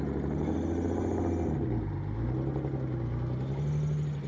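Boosted Infiniti G37's engine idling loud and steady; the idle sags about two seconds in and climbs back up over the next two seconds.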